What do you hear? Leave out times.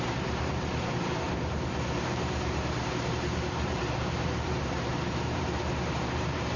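A tugboat's engines running steadily underway: a loud, constant low drone with a steady hum.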